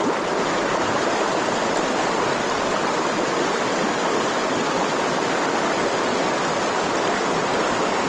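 Mountain river water rushing, a steady even rush with no change in level.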